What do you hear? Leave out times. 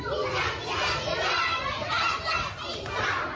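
A crowd of young schoolchildren chattering and shouting all at once in a classroom.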